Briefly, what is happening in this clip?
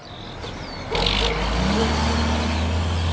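Two sharp plastic clicks as the toy livestock trailer's gate is snapped shut.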